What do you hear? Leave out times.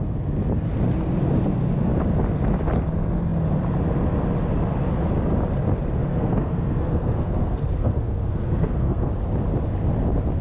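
Dodge Ram 3500 pickup driving on a dirt road: a steady engine drone with tyre rumble, and wind buffeting the hood-mounted camera's microphone.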